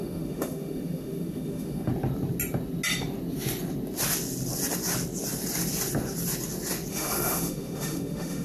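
Paper napkin rustling and crinkling as it is handled and rubbed over greasy hands, after a few sharp clicks, over a steady low hum.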